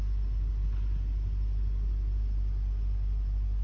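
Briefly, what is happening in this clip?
A steady low rumble, with a few sharp clicks.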